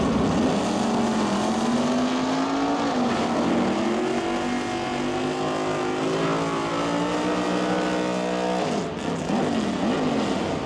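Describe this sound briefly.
First-generation Chevrolet Camaro drag car doing a burnout: the engine is held at high revs.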